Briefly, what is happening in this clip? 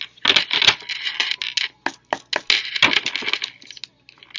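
A deck of tarot cards being shuffled by hand.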